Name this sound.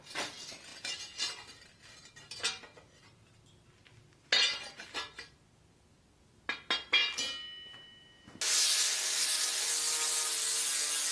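grinder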